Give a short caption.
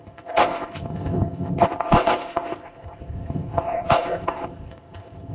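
Gunfire from several shooters firing at once: sharp shots at irregular spacing, often two or three in quick succession, each with a ringing tail.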